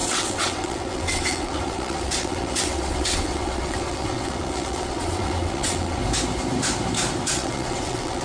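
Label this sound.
workshop machinery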